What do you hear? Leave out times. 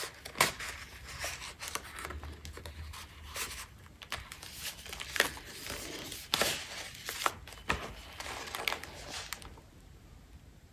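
Pages of a handmade paper journal being turned and handled.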